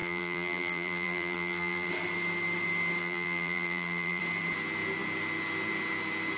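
Electric countertop blender running steadily at full speed, blending a thick mayonnaise-and-yogurt sauce in its jug: a loud, even motor noise with a constant high whine.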